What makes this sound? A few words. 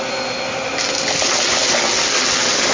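vacuum cleaner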